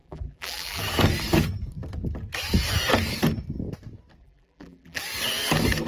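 A DeWalt 20V MAX cordless drill boring holes through the bottom of a plastic mineral tub, in three bursts of about a second each with short pauses between.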